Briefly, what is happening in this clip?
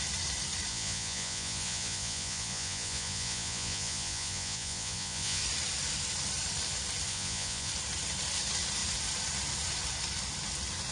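Tofu frying in a nonstick wok on low heat: a steady sizzling hiss that swells a little as more pieces go in, over a constant low hum.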